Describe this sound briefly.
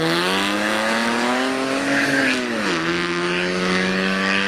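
Dodge muscle car's engine revving up hard as it accelerates away through the gears.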